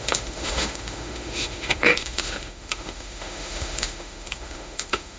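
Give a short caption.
Close-miked chewing and biting of chicken wings.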